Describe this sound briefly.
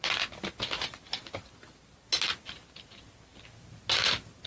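Small plastic clicks and clatters of art supplies being handled in their case.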